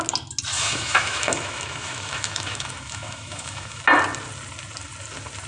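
An egg-soaked bread slice frying in hot butter and oil in a pan, with a steady sizzle that starts about half a second in and slowly settles. A single sharp knock about three and a half seconds in.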